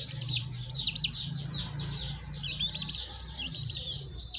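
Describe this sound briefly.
Birds chirping, quick and high-pitched.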